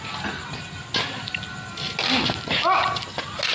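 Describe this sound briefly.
Badminton rackets striking a shuttlecock during a rally.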